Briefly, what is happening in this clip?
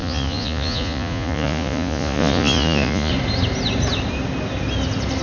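Small birds chirping in several short bouts of quick, high calls over faint steady background noise, with a couple of light clicks.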